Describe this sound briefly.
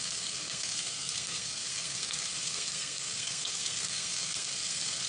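Pork cartilage searing in a frying pan, a steady sizzle of meat in hot fat, with three sharp clicks spread through it.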